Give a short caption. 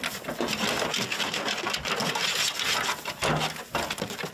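Hunting hounds moving about inside a metal dog box: claws clicking and scraping on the floor and straw bedding rustling, with many sharp knocks.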